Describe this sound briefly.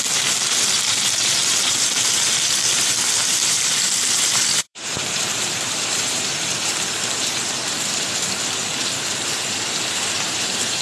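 Chicken breasts sizzling as they pan-fry in hot oil, a steady dense hiss.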